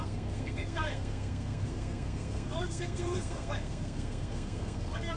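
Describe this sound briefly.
Steady low drone of a bus engine heard from inside the passenger cabin, under a man's loud voice speaking in stretches.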